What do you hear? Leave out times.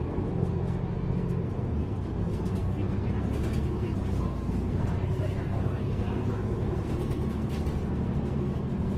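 A 2012 NABI 416.15 transit bus heard from its back seats while under way: the rear diesel engine drones steadily.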